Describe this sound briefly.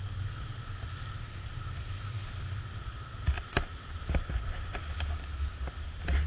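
Wind buffeting the microphone and water rushing past the hull of a MacGregor 26X sailboat under sail.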